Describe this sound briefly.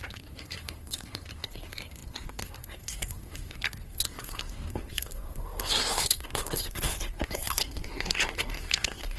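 Close-miked chewing of cheesy spaghetti bolognese: many small wet clicks and mouth sounds, with a metal fork twirling pasta against the plate. It comes in busier stretches several times.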